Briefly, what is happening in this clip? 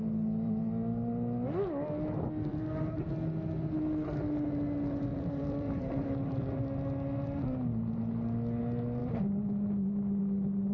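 Superbike inline-four engine running at steady cruising revs.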